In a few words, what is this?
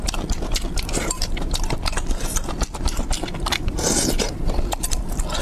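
slurping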